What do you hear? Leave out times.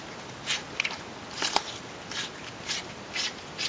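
Olight M20 Warrior flashlight's tail cap being screwed onto the body by hand.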